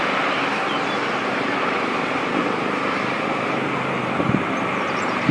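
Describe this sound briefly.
Steady outdoor background hum, like distant road traffic.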